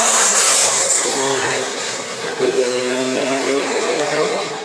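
Race car passing close at speed, with a loud rush in the first second, followed by its engine note carrying on as it goes up the street, the pitch dipping and rising again about halfway through.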